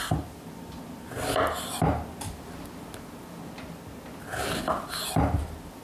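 Kitchen knife cutting strawberries on a wooden cutting board: soft slicing rustles, each pair of cuts ending in sharp taps of the blade on the board, twice, with the second pair near the end.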